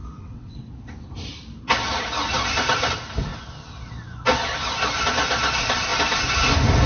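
A Chevrolet Silverado pickup's six-cylinder engine being cranked by its starter in two attempts. The first comes about one and a half seconds in and lasts about a second. The second starts about halfway through, keeps going and grows louder and deeper toward the end.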